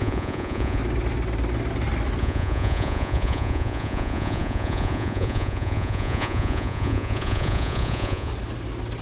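Heavy diesel machinery running steadily at a low drone, with irregular rattling and hiss over it from about two seconds in.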